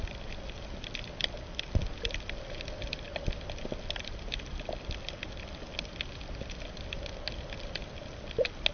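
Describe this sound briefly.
Underwater reef ambience picked up by a submerged camera: a steady low water noise with many faint, irregular clicks and crackles scattered throughout.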